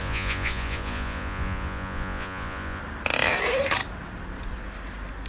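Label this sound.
spray can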